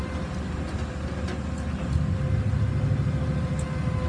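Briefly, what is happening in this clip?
2009 Chevrolet W4500 bucket truck's 6.0L V8 engine running with a low rumble and a steady whine while the ETI aerial boom is lowered on its hydraulics.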